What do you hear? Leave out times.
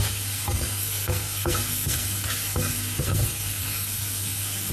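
Chopped garlic sizzling in hot oil in a pan while a wooden spatula stirs it, scraping and tapping the pan in quick, irregular strokes.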